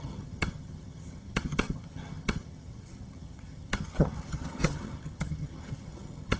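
Irregular clicks of a computer mouse and keyboard keys as a price is typed into a web form, with a low knock a little after three and a half seconds in.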